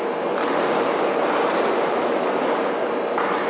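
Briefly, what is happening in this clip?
Railway sounds in short clips cut together.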